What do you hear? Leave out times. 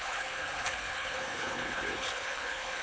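Electric heat gun blowing steadily.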